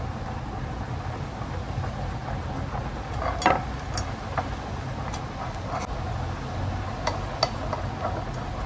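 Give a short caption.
A metal fork clinking and scraping against a ceramic bowl while mashing and stirring a soft banana and oat dough, in irregular taps.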